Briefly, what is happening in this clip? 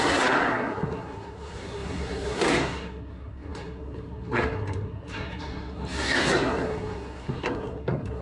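Steel studs and track being worked by hand: a series of short metal scrapes and knocks.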